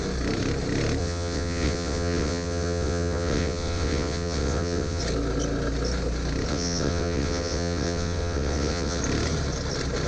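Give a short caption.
A small 150 cc ATV's engine running steadily while riding over rough ground, with scattered knocks and rattles from the bumps.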